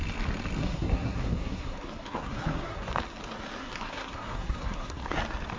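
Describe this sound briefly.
Mountain bike riding along a dirt singletrack: tyre noise on the dirt with wind buffeting the microphone, and a few short clicks and rattles from the bike over bumps.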